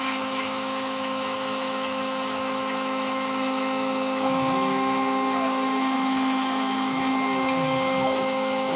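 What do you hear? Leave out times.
Rat Rig KillerBee CNC machine milling aluminium.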